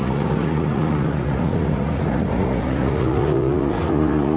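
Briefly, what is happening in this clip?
Honda CRF250 single-cylinder four-stroke engine heard from on board, revving up and dropping back over and over as the rider accelerates and shifts gears under race load.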